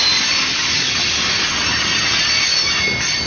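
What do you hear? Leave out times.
Loaded coal hopper cars rolling past on the rails: a steady rumble and rattle of wheels, with high-pitched wheel squeals that come and go several times.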